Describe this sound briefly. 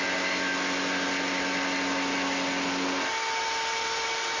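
Router mounted in a wooden router table, running at high speed with a loud, steady motor whine.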